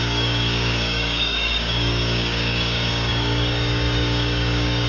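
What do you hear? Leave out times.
Bench grinder running steadily with a motor hum while a stump grinder's 1100-series Green Tooth is held against the spinning wheel, giving a continuous grinding sound as the tooth is sharpened.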